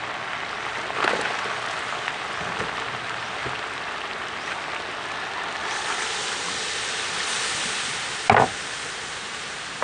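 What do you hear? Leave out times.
Pork frying in a wok over a wood fire with a steady sizzle, and a few sharp knocks of cookware.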